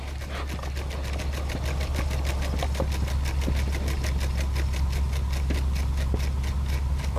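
Propeller of a rubber-powered free-flight model airplane spinning as its wound rubber motor unwinds, with an even ticking about five times a second over a steady low hum.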